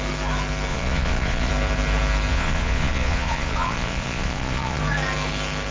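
Steady electrical mains hum with its overtones, a constant low drone with no change.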